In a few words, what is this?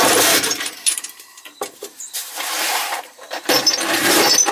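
pipe fittings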